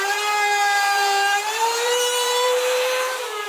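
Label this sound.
router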